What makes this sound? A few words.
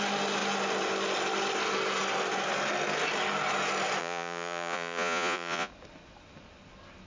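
stick blender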